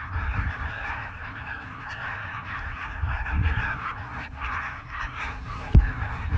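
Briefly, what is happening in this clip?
A large flock of geese honking and calling in a dense, continuous chorus. A few sharp low thumps cut in.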